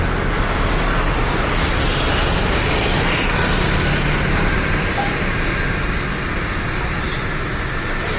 鹽埕區教仁里, Kaoshiung City - Walking in the small roadway
Walking in the small roadway, Traffic Sound
Yancheng District, Kaohsiung City, Taiwan, 13 May, ~21:00